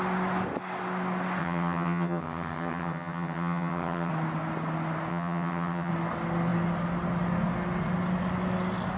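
Airbus A380's four jet engines running at low power as the airliner turns on the runway: a steady rumbling hiss with a low hum that drops slightly in pitch about three seconds in and fades near the end.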